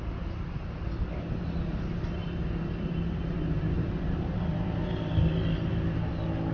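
A steady low engine rumble with a constant hum, no breaks or sudden changes.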